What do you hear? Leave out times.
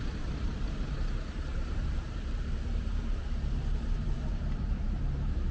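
City bus engines idling close by with a steady low rumble.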